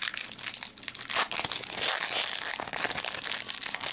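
Foil wrapper of a Pokémon trading card booster pack crinkling as it is torn open and handled by hand.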